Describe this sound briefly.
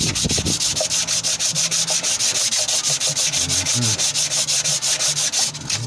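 Wet-and-dry sandpaper rubbed by hand over the cast-iron gasket face of a Morris Minor cylinder head, in quick, even back-and-forth strokes, dressing the face for a new head gasket.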